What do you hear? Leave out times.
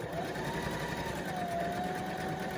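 Electric sewing machine running, stitching a straight seam through fabric.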